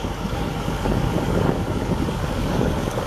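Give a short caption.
2000 International 4900 propane truck's DT466E 7.6-litre inline-six diesel running as the truck is driven around.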